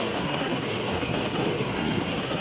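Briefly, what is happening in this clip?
Microlight aircraft in flight: its engine and propeller run at a steady cruise setting, heard as an even, unbroken noise with a faint steady whine on top.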